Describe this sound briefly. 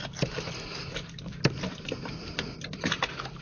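Fillet knife scraping and knocking as a sculpin is cut on a boat's deck, with water lapping against the hull under a steady low hum.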